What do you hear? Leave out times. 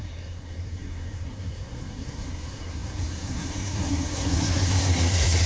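BNSF diesel-electric locomotive drawing near and passing close, its engine on fire at the exhaust. The engine's low, steady drone grows steadily louder.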